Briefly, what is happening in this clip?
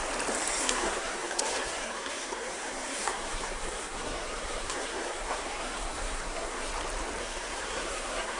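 Shallow river water rushing and rippling steadily over a cobble bed.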